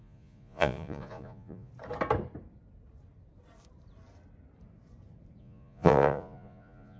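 Rusty metal blade guard of a cut-off saw being knocked and handled: a sharp clank about a second in, a scraping clatter around two seconds, and a louder clank near six seconds as it is set down on the table.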